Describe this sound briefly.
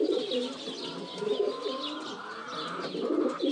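Mixed aviary birdsong.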